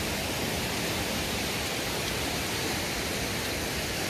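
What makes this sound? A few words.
ocean waves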